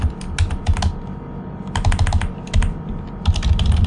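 Typing on a computer keyboard: three quick runs of key clicks with short pauses between them.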